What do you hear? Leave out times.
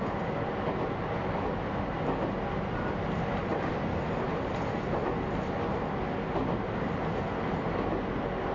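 Interior running sound of an ET127 series (ex-JR E127) electric multiple unit with a Toyo GTO-VVVF traction inverter, travelling at a steady speed. Wheels rumble on the rails, with a few faint steady tones over the din.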